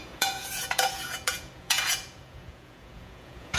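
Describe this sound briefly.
Metal ladle and spoon clinking and scraping against a glass baking dish and a stainless steel pot as meat sauce is scooped and spread.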